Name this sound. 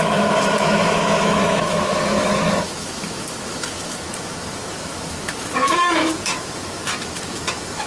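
gas torch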